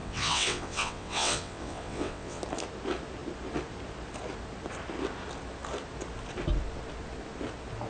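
Biting into a crisp prawn cracker: two loud crunches about half a second and a second in, followed by quieter crunching as it is chewed. A dull bump sounds about six and a half seconds in.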